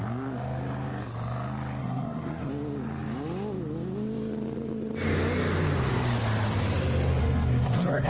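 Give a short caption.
A methanol-burning sandrail and a Jeep Wrangler JK off-road race rig racing over a dirt course with whoops. Their engines rev up and down repeatedly as they run through the bumps.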